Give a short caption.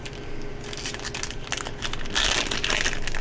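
Foil wrapper of a Panini Prizm trading card pack crinkling and tearing as it is pulled open by hand.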